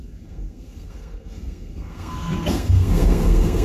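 Lift's two-speed sliding doors opening: after a quiet start, a low rumble begins about two seconds in and builds to the end.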